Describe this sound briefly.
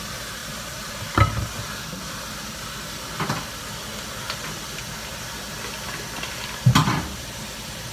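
Steady hiss of a kitchen tap running into the sink together with vegetables frying in oil in a skillet, broken by a few knocks of dishes being handled in the sink.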